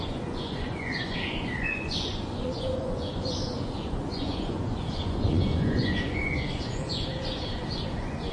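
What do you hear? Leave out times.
Small birds chirping continuously.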